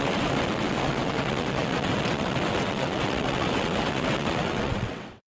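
Steady outdoor ambience: an even rushing noise with no distinct events, fading out about four and a half seconds in.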